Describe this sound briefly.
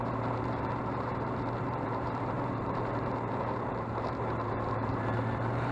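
Six-cylinder engine of a Fordson Power Major tractor running steadily as it drives along the road, heard from the driver's seat.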